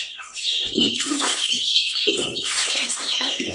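Chickens clucking, with short high chirps repeating, and a brief rustle near the start.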